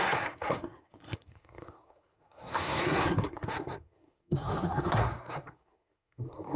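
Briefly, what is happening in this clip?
Flaps of a thick, heavy-duty corrugated cardboard box being folded shut: cardboard scraping and rubbing in about five separate bouts.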